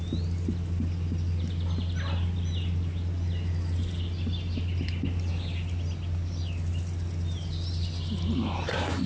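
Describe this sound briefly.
Small birds chirping on and off over a steady low hum.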